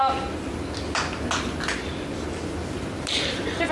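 A quiet indoor hush broken by a short voice sound just after the start, a few sharp clicks spread through the middle, and a brief falling voice sound at the very end.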